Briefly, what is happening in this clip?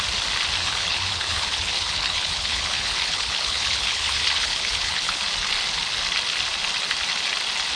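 Food frying in deep hot oil in a cast-iron skillet: a loud, steady sizzle.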